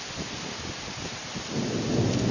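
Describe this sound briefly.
Heavy summer rain falling steadily.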